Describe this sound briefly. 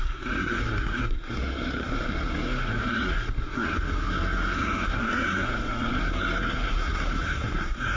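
Enduro dirt bike's engine running under the rider, the revs rising and falling continuously as the throttle is worked over rough trail.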